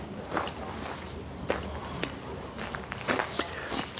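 Footsteps on gravel: a walker's irregular steps, roughly one every half second to second.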